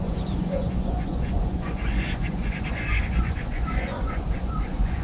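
A flock of birds calling, with a flurry of short, quick calls between about one and a half and four and a half seconds in, over a steady low rumble.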